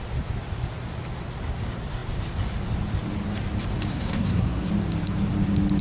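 Rubbing and a quick run of small clicks from an Armytek headlamp being handled and switched on. A low steady hum comes up in the background about halfway through.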